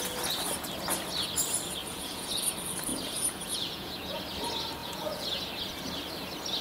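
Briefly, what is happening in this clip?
Small birds chirping rapidly and continuously in a faint outdoor chorus.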